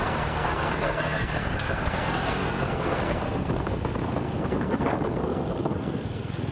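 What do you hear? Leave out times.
Engine of a heavily loaded Honda Innova 125 motorcycle, a small single-cylinder four-stroke, running under way. Its pitch rises and falls with the throttle through the bends.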